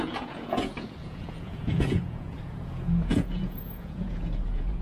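Loaded hand truck rolling down a metal loading ramp and across brick pavers: the wheels rumble over the paving, with a few sharp knocks and clanks as it bumps along.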